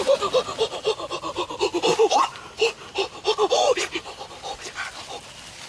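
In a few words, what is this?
panting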